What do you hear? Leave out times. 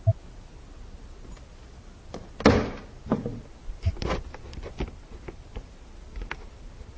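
A few scattered knocks and clicks over a steady low hiss.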